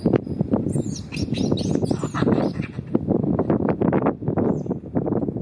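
Birds chirping in the trees, in short high calls early on and again near the end, over a louder continuous rough noise in the lower range.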